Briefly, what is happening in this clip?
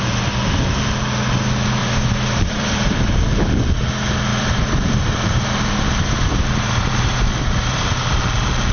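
John Deere 4000 farm tractor engine running hard under load as the tractor pulls a weight transfer sled.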